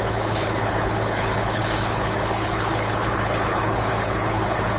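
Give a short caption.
A heavy engine running steadily.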